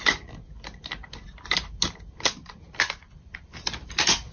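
A run of sharp mechanical clicks and clacks, about eight in all, the loudest just after the start: a VSR-10 bolt-action airsoft rifle being loaded with a BB and its bolt worked ready for a chronograph shot.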